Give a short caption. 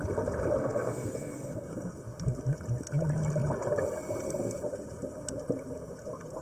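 Underwater breathing through a scuba regulator.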